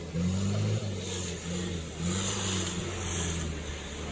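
Off-road 4x4's engine revving in repeated surges, its pitch rising and falling about five times, as the vehicle works its way over rough ground.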